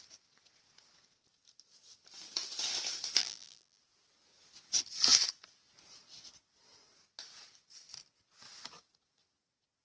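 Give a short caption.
Paper banknotes rustling as handfuls of notes are dropped and flutter down onto a pile of money. The rustling comes in several bursts.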